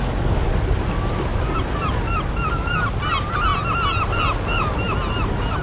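Sea surf washing and breaking against rocks, a steady rushing. From about two seconds in, birds give a quick run of short, repeated calls, several overlapping, which stop near the end.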